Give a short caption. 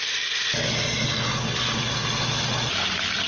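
Beef shank sizzling as it sears in hot oil in a pot.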